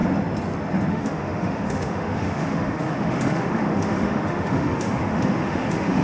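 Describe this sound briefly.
Union Pacific EMD SD40-2 and SD40N diesel locomotives, with a slug between them, rolling slowly past. Their engines make a steady rumble, with scattered sharp clicks throughout.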